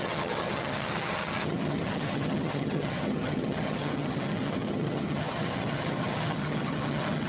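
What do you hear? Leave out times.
Ocean surf breaking and washing through the shallows, steady throughout, with wind buffeting the microphone.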